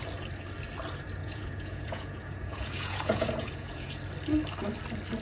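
Boiling water poured in a steady stream from an enamel kettle into a stainless steel pot, splashing into the water already in it.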